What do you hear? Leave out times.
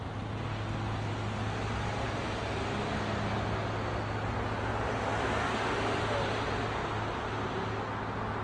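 City road traffic: a continuous wash of car engines and tyres, swelling and fading as vehicles pass one after another.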